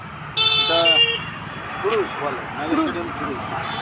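A vehicle horn honks once, about half a second in, lasting under a second with its pitch stepping down partway through, over a steady hum of road traffic.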